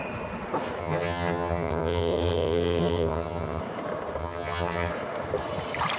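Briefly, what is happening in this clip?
Water splashing as a hooked barbel thrashes at the surface and is drawn into a landing net, with faint scattered clicks of rod and net handling.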